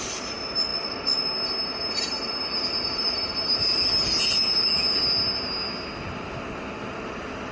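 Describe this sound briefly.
Electric locomotive running light on the rails, its steel wheels rolling with a steady rumble.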